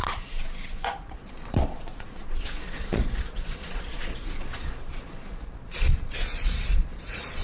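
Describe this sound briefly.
Close crackling and rustling.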